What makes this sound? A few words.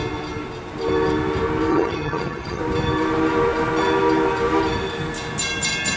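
steam whistle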